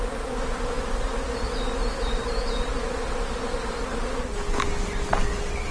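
Steady buzzing drone of a large colony of bees nesting high in a tree, making a real racket. About four seconds in, a louder steady tone with a few sharp pings comes in over it.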